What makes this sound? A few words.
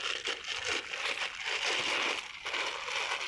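plastic bag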